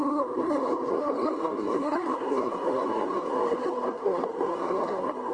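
Radio-controlled Liebherr 956 model hydraulic excavator running: a steady mechanical whir and hum of its motor and hydraulics as it tracks and moves its boom with a demolition grab.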